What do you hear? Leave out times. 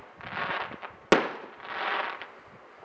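Fireworks display.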